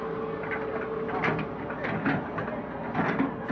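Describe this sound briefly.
Sumitomo SH130 hydraulic excavator running, with a steady whine under irregular sharp knocks and clanks of metal and wood.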